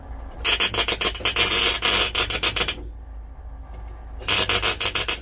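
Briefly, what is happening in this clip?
MIG welder stitch-welding a new steel patch panel into a car's floor pan: two runs of crackling arc.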